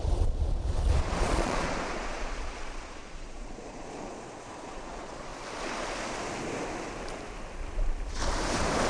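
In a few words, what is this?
sea waves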